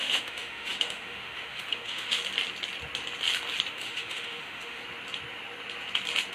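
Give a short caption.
Clear plastic bags of minifigure parts crinkling and rustling as they are handled, in faint, irregular little crackles and clicks.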